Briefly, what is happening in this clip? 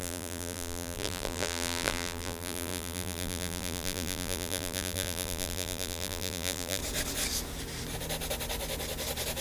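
Faber-Castell Polychromos colored pencil shading on a coloring-book page: a continuous scratchy rub of pencil lead on paper, swelling and easing with the strokes.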